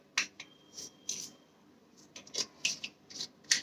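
Dried herbs being sprinkled by hand over batter in a bowl: irregular short, dry crackles and rustles.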